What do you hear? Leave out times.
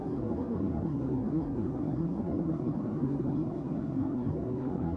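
Steady in-cabin drone of a Boeing 737-800 in flight, the rush of airflow and the hum of its CFM56-7B27 engines heard from a window seat.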